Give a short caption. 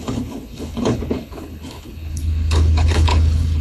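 Irregular small clicks and knocks of a screwdriver backing out the screws of a Xerox B215 printer's logic board, and of the board and its connectors being handled against the metal chassis.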